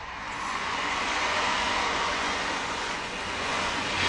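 Off-road 4x4s accelerating hard off a drag-race start: a dense, steady engine-and-tyre noise that builds over the first second and then holds.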